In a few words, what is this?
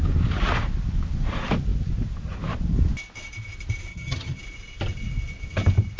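wood knocking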